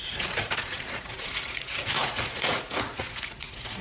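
Plastic Amazon Prime mailer bag crinkling and crackling as it is handled and pulled open by hand, in irregular rustles with a few louder crackles about two to three seconds in.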